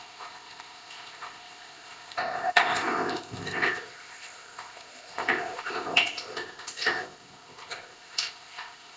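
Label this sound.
cookware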